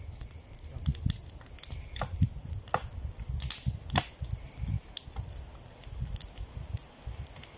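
Campfire of branches crackling, with many sharp pops and snaps as a stick pokes into the burning wood and sends up sparks. The strongest snaps come about halfway through.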